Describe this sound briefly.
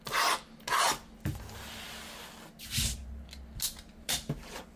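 Shrink-wrapped cardboard trading-card hobby boxes rubbing and sliding against one another as they are handled and stacked.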